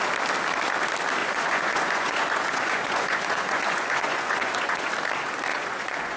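Audience applauding: dense, many-handed clapping that thins out and fades near the end.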